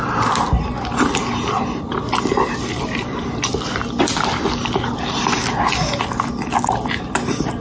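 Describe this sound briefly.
A person eating pesto fusilli straight off a plate with no hands: close-up wet chewing and biting, with many small clicks and smacks of lips and teeth.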